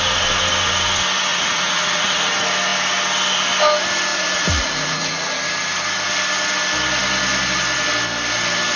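Steady rushing noise of a running machine, with two soft thumps as wood pieces are shifted on the table-saw sled.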